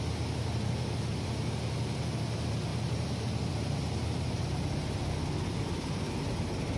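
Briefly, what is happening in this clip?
Automatic grain-cleaning machine (grader with destoner) running: a loud, steady mechanical hiss over a low hum as grain flows through it.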